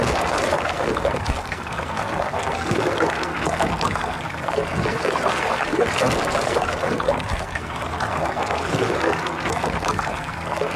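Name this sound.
fountain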